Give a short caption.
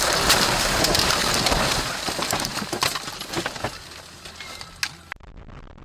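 Car crash heard from inside the car.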